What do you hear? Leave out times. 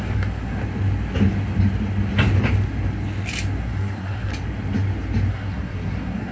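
Riding inside a Skyrail suspended car as it runs along its elevated guideway.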